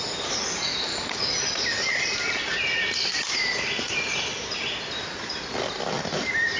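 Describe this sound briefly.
Several woodland birds singing and calling, many short chirps and whistled phrases overlapping throughout.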